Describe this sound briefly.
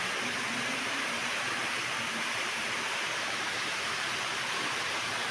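Water from a sheer-descent waterfall feature pouring into a swimming pool: a steady splashing rush of water.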